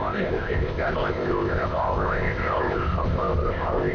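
Voices talking throughout, over a steady low rumble.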